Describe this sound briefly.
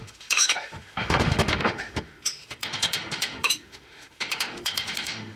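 Hand ratchet clicking in quick runs, mixed with metal clinks and knocks of the wrench and socket against the nuts, as the mounting nuts of a lever-type shock absorber are worked loose.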